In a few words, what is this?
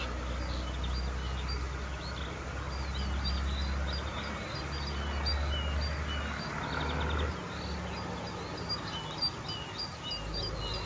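railbus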